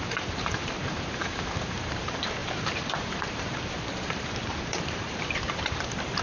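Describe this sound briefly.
Steady hiss of trickling creek water with many scattered sharp ticks of drips and small splashes.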